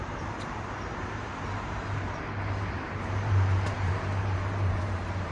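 Steady low outdoor rumble, swelling about three seconds in.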